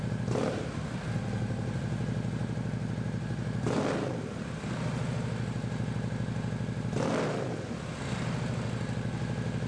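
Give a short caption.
Harley-Davidson Street Glide V-twin idling through Fuel Moto Jackpot 4-inch slash-up slip-on mufflers on the stock headpipe, a stage 1 build.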